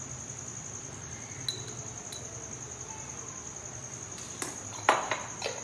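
Several metallic clinks and knocks on a large aluminium cooking pot, faint at first, with a cluster of louder knocks about four and a half seconds in. A steady high-pitched whine and a low hum sit underneath.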